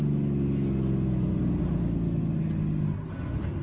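Kenworth T800 dump truck's diesel engine heard from inside the cab, a loud, steady drone at one pitch that falls away about three seconds in as the truck slows to turn off the road.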